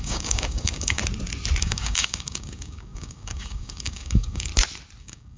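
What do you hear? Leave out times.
Crackling and crunching from a small twig fire catching on snow, mixed with rustling and crunching of movement in crusted snow.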